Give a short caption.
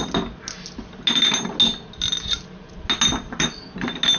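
Clear glass Ramune bottle marbles clinking against one another in a cupped hand: a string of about eight sharp, ringing clinks at an uneven pace.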